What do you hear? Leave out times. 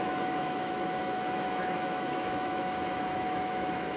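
Electric blower of an inflatable bounce house running steadily: a constant rushing whir with a fixed whine.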